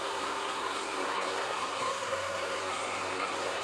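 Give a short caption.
Corded jigsaw cutting lengthwise through PVC pipe, the blade rasping through the plastic over a steady motor whine that shifts in pitch a few times.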